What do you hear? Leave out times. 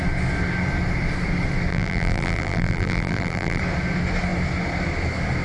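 Scania N280UB city bus's compressed-natural-gas engine running with a steady low drone, heard from inside the passenger cabin together with road noise as the bus drives along.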